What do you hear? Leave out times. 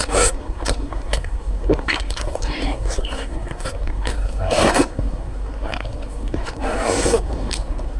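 Close-miked eating of hot-and-sour glass noodles and boiled eggs.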